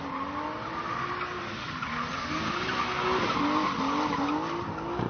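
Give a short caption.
A car engine revving hard again and again.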